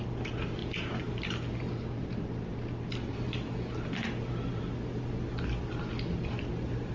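Close-up chewing and wet mouth sounds from eating a soft piece of food dipped in cheese sauce: scattered short clicks and smacks over a faint steady low hum.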